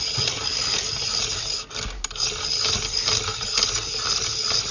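Caran d'Ache Pencil Sharpening Machine being hand-cranked, its cutter rasping steadily on a wooden pencil, with a brief drop about two seconds in. The point is already fully sharpened and the machine has no automatic stop, so it keeps turning without getting the pencil any sharper.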